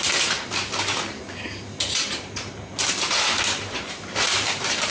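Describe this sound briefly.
Crinkling and rustling of a plastic packet being handled and rummaged through, in irregular crackly bursts.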